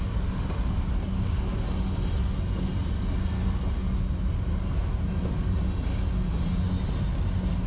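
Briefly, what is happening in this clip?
Freight cars of a passing manifest train rolling by: a steady rumble of steel wheels on the rails, with covered hoppers, a boxcar, a loaded centerbeam flatcar and a gondola going past.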